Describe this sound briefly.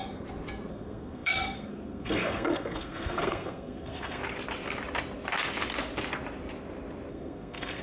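Cardboard shipping box being opened and a coiled bundle of string lights with plastic sockets lifted out and handled: irregular rustling, scraping and sharp taps, over a steady low room hum.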